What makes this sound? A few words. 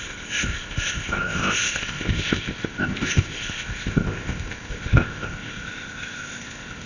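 mini bike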